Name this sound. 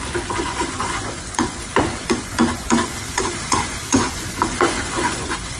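chopsticks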